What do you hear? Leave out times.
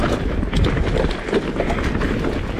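Mountain bike riding fast down a loose shale trail: tyres rolling and skidding over shale, the bike knocking and rattling over bumps, and wind buffeting the microphone.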